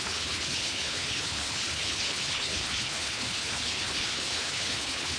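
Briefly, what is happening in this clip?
Light rain falling steadily: an even hiss of many drops, with a few faint single drop ticks now and then.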